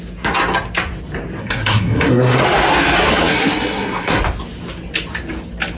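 Tall wooden cabinet doors being opened: a few light clicks, a rushing movement lasting about two seconds, then one sharp click.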